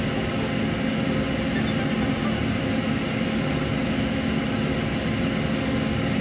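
TIG welding arc burning steadily on a steel T-joint fillet at high current: an even hiss with a steady hum under it.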